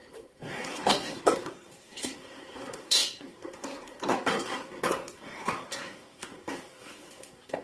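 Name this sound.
metal handling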